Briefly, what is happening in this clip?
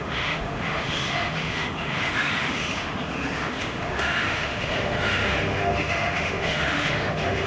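Crow cawing faintly and repeatedly.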